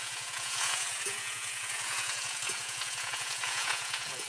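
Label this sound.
frying greens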